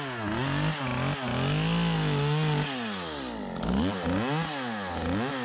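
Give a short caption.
Redmax top-handle two-stroke chainsaw revved up and down over and over while its carburettor is adjusted with a screwdriver, a saw judged to be running too rich and short of power.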